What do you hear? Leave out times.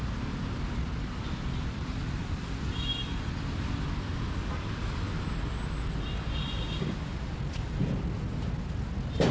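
Outdoor urban riverside ambience: a steady low rumble of distant traffic.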